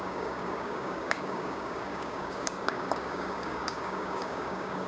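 Small sharp plastic clicks, about five spread over a few seconds, as the ASUS Zenfone 2's snap-on plastic back cover is prised loose clip by clip, over a steady background hiss.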